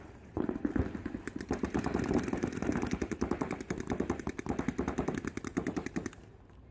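Paintball markers firing rapid streams of shots, a fast continuous popping that starts about half a second in and stops shortly before the end, with a brief burst again at the very end.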